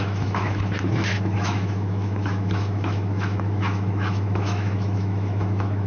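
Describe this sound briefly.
A spatula scraping and knocking in a nonstick frying pan as a vegetable and vermicelli filling is stirred.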